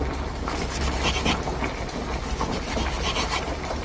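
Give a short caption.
Vegetables being grated on a hand grater: irregular rasping, scraping strokes.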